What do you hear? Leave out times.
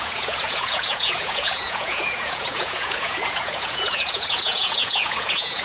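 Running water, like a stream.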